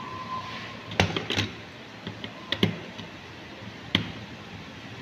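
Small clicks and taps of a screwdriver tightening a screw terminal on a fire alarm device's circuit board, fastening an end-of-line resistor's lead. Sharp clicks come about one, one and a half, two and a half and four seconds in.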